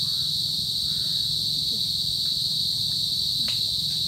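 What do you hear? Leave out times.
A steady, high-pitched insect chorus, one unbroken buzz, over a low rumble.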